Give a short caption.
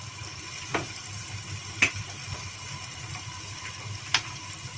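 Pigeon frying in oil in a lidded pot on a gas stove.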